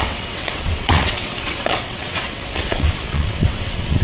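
Basketball bouncing on a paved driveway: two sharp bounces about a second apart at the start, then a few fainter knocks and thuds.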